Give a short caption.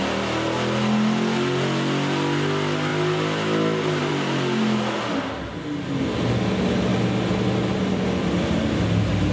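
A 427 cubic inch LS V8 running on an engine dyno. It runs steadily.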